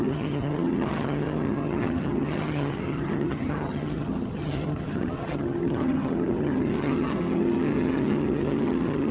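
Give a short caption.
Motocross bike engine revving hard and easing off over and over as it is ridden round a race track.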